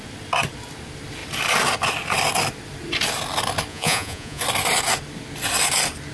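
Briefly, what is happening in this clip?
Metal spoon scraping and chipping thick frost off the inside walls of a freezer, in a run of short, irregular strokes.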